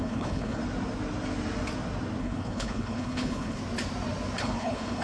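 Steady machinery hum over a constant background noise, with several sharp clicks or knocks scattered through, about one every half-second to second.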